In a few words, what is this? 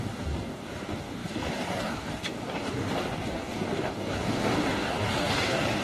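ocean waves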